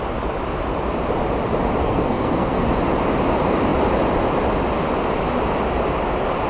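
Steady rushing noise of surf breaking along a flat sandy beach, with no separate events.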